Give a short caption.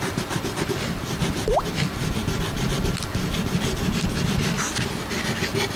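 Pencil scratching and rubbing on paper as a drawing is sketched.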